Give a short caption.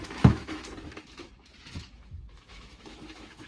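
Horse feed being prepared in plastic buckets.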